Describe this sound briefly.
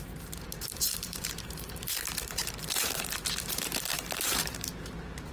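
Foil wrapper of a 2016 Donruss football card pack being torn open and crinkled by hand.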